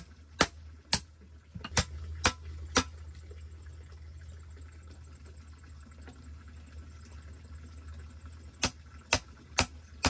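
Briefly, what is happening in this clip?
Hammer striking the back of a blade held against a bamboo pole, chopping out rectangular mortise holes.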